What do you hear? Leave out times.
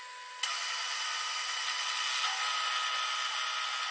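Milling machine spindle turning an end mill that cuts the valve cut-out in an aluminium piston, a steady hissing cutting noise over the spindle's hum.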